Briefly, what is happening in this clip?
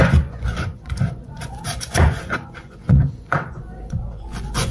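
Kitchen knife slicing an apple on a plastic cutting board: crisp cuts through the fruit and several sharp, irregularly spaced knocks as the blade meets the board.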